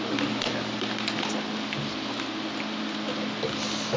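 A handful of sharp clicks and taps, bunched in the first second and a half and sparser after, over a steady low electrical hum and room noise.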